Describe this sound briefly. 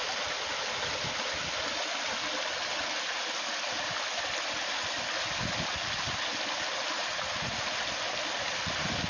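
Steady rush of water pouring from a stone wall into a canal, an even splashing flow that does not change.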